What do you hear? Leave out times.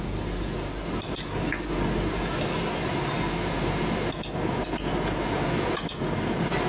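Computer mouse clicking: short, sharp clicks in small clusters of two to four, over a low steady hiss.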